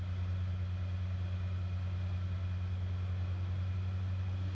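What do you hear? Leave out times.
A car engine idling with a steady, unchanging low drone.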